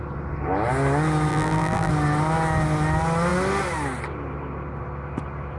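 Chainsaw revved up about a second in and held at high speed for about three seconds, then falling back, over a steady lower engine hum.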